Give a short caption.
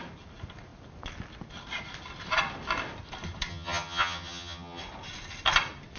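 Bicycle spokes clicking against each other and against the hub flange as they are threaded through a White Industries hub while lacing a wheel: a faint, irregular scatter of light metallic ticks, a few louder than the rest.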